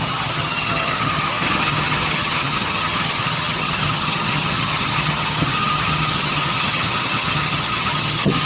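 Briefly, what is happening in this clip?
Sawmill bandsaw running steadily and sawing through a merbau log, a continuous loud mechanical noise with a high steady whine.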